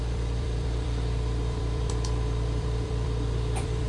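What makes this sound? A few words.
room hum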